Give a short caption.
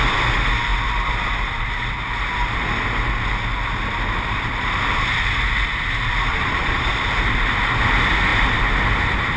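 Wind from a paraglider's flight rushing over the harness camera's microphone: a steady whoosh that swells and eases, with a low rumble beneath and a few sharp clicks.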